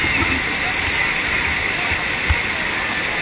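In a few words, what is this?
river water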